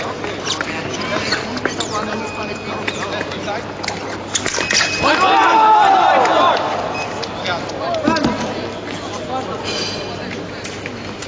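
Fencers' footwork stamping on the piste with short clicks of foil blades meeting, then a loud shout about five seconds in as a touch is scored.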